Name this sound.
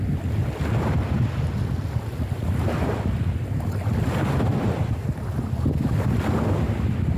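waves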